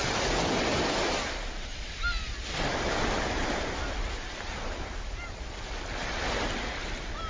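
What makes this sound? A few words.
ocean waves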